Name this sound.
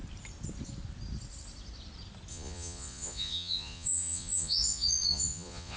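pouring water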